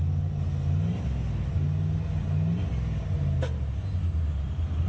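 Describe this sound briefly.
1950 Chevy pickup's engine idling and being revved up and down again and again, which spins the engine-driven compressor to refill the air-ride tank.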